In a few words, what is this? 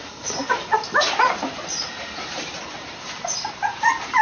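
puppy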